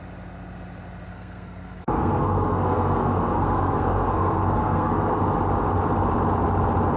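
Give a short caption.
New Holland Ghazi diesel tractor running a thresher off its PTO shaft: a steady, dense din of engine and threshing drum.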